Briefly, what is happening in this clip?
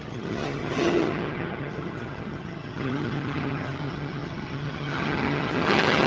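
Monster truck's supercharged V8 revving hard over and over, its pitch rising and falling with the throttle.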